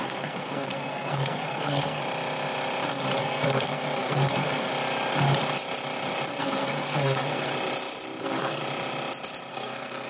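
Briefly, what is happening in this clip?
Hollow-chisel mortising machine running, its square chisel and auger bit plunging again and again into wood to cut a mortise, with a steady motor whine and repeated chopping pulses.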